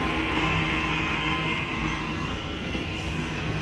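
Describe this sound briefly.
Union Pacific diesel freight locomotive running as it passes close by.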